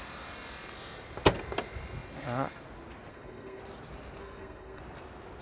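Power tailgate of a 2016 Mercedes-Benz GLC 250 opening by remote key: two sharp clicks as the latch releases about one and a half seconds in, then the tailgate motor's faint steady hum as the hatch lifts, stopping about five seconds in.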